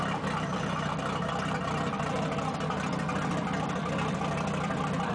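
Four Winns sterndrive boat engine running steadily out of the water, cooled by a garden hose on the lower unit, with the outdrive propeller turning.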